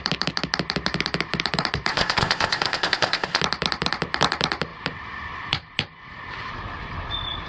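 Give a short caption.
A spoon stirring rapidly in a stainless steel camp mug.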